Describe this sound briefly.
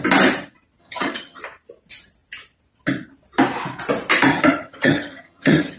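Several people eating at a table with spoons and forks: irregular short bursts of chewing and mouth noises, with cutlery scraping and tapping on plates.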